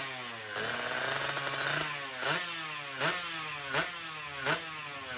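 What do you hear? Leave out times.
Two-stroke motorcycle engine running through an ABRT20 racing exhaust, revved over and over.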